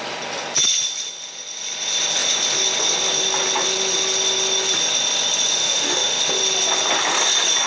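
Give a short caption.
Automatic four-nozzle jar filling machine running.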